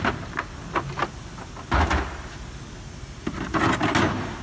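Hard plastic tool cases being handled on a steel cabinet shelf: a string of clicks and knocks, a dull thump about two seconds in, and a cluster of rattling clicks near the end, the last a sharp loud click.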